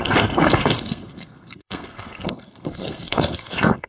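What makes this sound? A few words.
ocean wave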